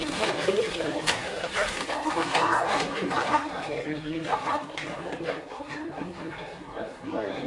Wiehl, Deutschland - Tropfsteinhöhle Wiehl / Stalactite Cave Wiehl
Mit einer Gruppe in der Tropftsteinhöhle.
With a group in the Stalactite Cave Wiehl.